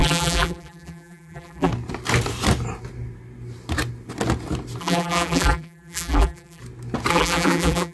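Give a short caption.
Action-figure packaging being opened by hand: irregular tearing, scraping and crinkling of the cardboard box and its clear plastic blister tray as the tray is pulled out.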